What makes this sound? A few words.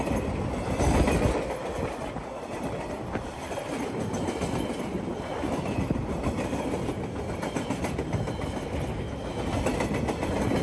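freight train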